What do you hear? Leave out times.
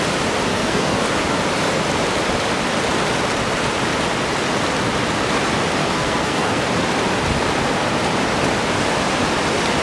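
Ocean waves breaking and whitewater washing toward the shore in a steady, continuous rush, with some wind buffeting the microphone.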